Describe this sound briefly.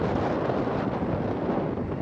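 Two-car KiHa 11 diesel railcar train running slowly past at close range, its diesel engines and wheels on the rails making a steady din.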